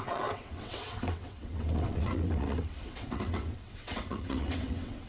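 Handling noise from a SATA data cable being moved about: light plastic clicks and rustling, with a sharper click just after the start, over a steady low hum.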